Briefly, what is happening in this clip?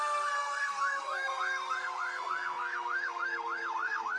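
Several fire-truck sirens sounding at once.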